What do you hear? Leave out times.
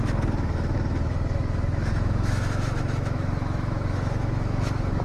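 Motorcycle running at a steady speed, a constant low rumble with no change in pace.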